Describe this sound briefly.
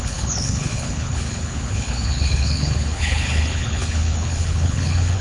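Outdoor ambience.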